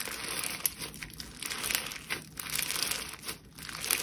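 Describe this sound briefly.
Green slime full of flower-shaped sequins being squeezed and stretched by hand, giving off a dense crinkling crackle that swells and fades with each squeeze.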